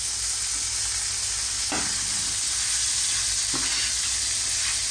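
Rice, paprika and chickpeas sizzling steadily in olive oil in a frying pan while being stirred with a spatula, with two light knocks of the spatula against the pan, about two and four seconds in.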